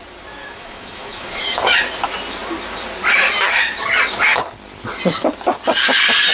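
Sulphur-crested cockatoo calling: short squawks and chattering calls, a quick run of short clicking notes about five a second, then a loud harsh screech near the end.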